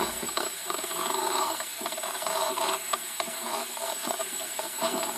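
Small waves lapping and gurgling against a catamaran's hull in irregular bursts.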